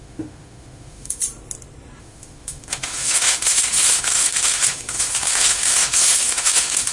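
Butter paper crinkling and rustling as a silicone pastry brush spreads oil over it, a continuous crackly scratching that starts about two and a half seconds in. A couple of faint clicks come before it.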